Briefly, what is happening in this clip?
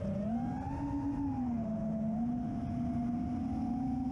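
FPV quadcopter's brushless motors and propellers whining, picked up by the onboard camera.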